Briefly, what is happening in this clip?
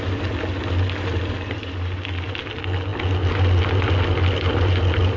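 Bicycle rolling along a gravel and dirt forest road: steady tyre rumble on the surface with frequent small ticks and rattles.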